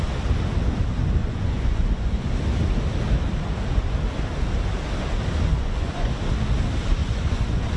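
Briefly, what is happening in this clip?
Steady wind buffeting the microphone, heaviest in the low end, over the wash of the open sea.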